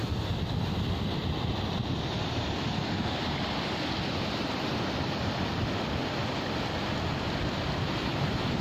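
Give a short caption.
Ocean surf: small waves breaking and washing up over the sand at the water's edge.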